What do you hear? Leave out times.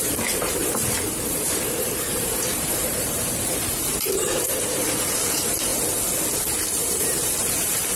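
Spoonfuls of banana fritter batter frying in a pot of oil: a steady sizzle, with a few sharp clicks of metal spoons against the pot and bowl.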